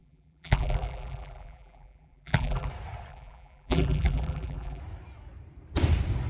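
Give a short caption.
Aerial firework shells bursting overhead.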